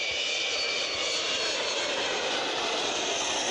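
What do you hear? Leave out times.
Avro Vulcan XH558's four Rolls-Royce Olympus turbojets on a low flypast. A high whistling whine sits over the jet noise and grows louder as the bomber passes.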